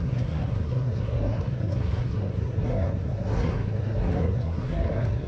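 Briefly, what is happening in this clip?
ATV engine running steadily as the machine wades through deep muddy water, with the water sloshing and churning around it.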